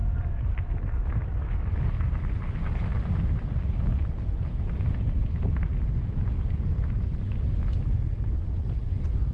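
Wind buffeting the microphone of a fast-moving action camera, a loud steady rumble, over tyres rolling on a gravel trail with scattered small clicks and rattles of stones.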